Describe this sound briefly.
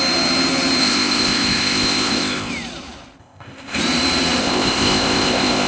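Cordless drill running at steady high speed, drilling rivet holes at the side of a plastic kayak where a carbon plate is being fixed.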